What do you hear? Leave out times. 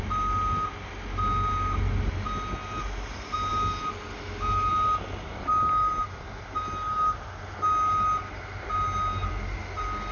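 Caterpillar hydraulic excavator's diesel engine running with a steady low rumble.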